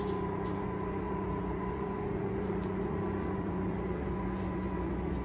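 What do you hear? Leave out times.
Steady low machine hum with a faint tonal whine, unchanging throughout.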